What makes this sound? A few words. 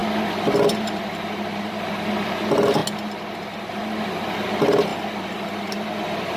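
motorcycle engine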